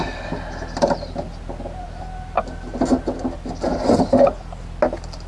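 Hand-handling noises at a vehicle's open rear hatch with its trim panel off: scattered light clicks, taps and scraping on the bare hatch and its fasteners, with one sharp click a little past four and a half seconds in.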